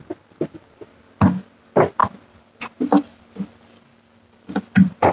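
Wooden bass-tube cabinet being handled and worked with adhesive, giving several irregular knocks and taps of wood on wood and on the floor.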